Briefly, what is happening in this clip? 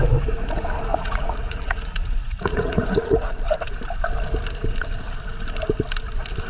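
Muffled underwater water noise and gurgling picked up by a submerged GoPro during snorkelling.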